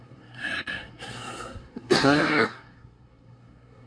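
A woman sobbing: two short, cough-like breathy sobs, then a louder voiced sob with a wavering pitch about two seconds in.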